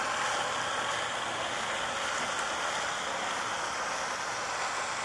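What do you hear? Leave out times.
Steady background hiss with no distinct event.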